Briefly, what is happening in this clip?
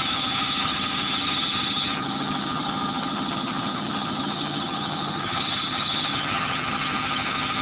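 Sawmill machinery running steadily: a continuous motor drone with a fast, even low pulsing.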